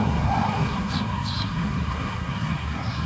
Burland Croft Trail, Trondra, Shetland, UK - Rooster on the Burland Croft Trail
This is a recording of the rooster that lives on the Burland Croft Trail; an amazing place run by Tommy and Mary Isbister. Tommy and Mary have been in Trondra since 1976, working and developing their crofts in a traditional way. Their main aim is to maintain native Shetland breeds of animals, poultry and crops, and to work with these animals and the environment in the tried-and-tested way that kept countless generations of Shetlanders alive in the past. The Burland Croft Trail is open all summer, and Mary and Tommy were incredibly helpful when I visited them, showing me around and introducing me to all their animals and also showing me some of the amazing knitwear produced by both Mary, Tommy and Mary's mothers, and their daughter, showing three generations of knitting and textile skill.
Shetland Islands, UK, 5 August 2013, 16:16